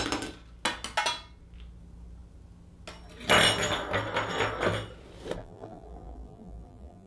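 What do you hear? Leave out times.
Household objects in a Rube Goldberg chain-reaction machine knocking, clattering and sliding on a wooden tabletop: a string of separate clicks, knocks and short rattles with brief pauses between them.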